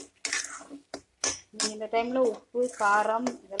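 A person talking, broken by sharp clicks of a metal spatula knocking against a metal kadai as thick chutney is stirred. The loudest knock comes near the end.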